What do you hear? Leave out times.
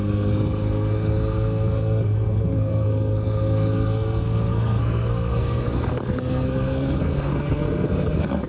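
1976 MGB's turbocharged 1.8-litre B-series four-cylinder engine pulling hard under about 15 psi of boost, heard from inside the cabin.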